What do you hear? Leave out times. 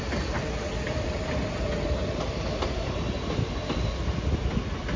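R160B subway train pulling out of an elevated station: wheels rumbling and clacking over the rails.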